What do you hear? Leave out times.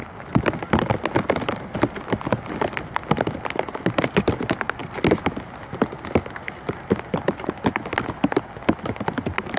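Footballs being kicked back and forth in a passing drill.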